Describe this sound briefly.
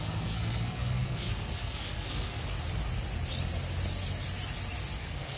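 Steady low rumble and hiss of wind buffeting the microphone, with faint short bird chirps now and then.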